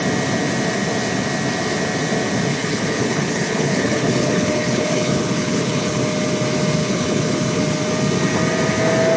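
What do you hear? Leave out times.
Compressed air rushing through a venturi aspirator (vacuum generator), a steady hiss.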